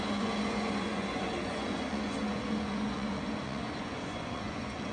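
Steady machinery hum: one low, even tone over a haze of mechanical noise.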